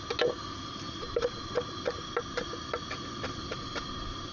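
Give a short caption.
Chef's knife chopping fresh parsley on a wooden cutting board: a dozen or so irregular sharp taps of the blade on the wood.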